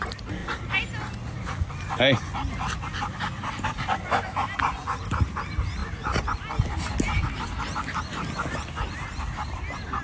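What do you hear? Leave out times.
Staffordshire bull terrier puppy and a larger dog play-wrestling on grass: irregular scuffling and breathing, with the odd short dog vocal sound.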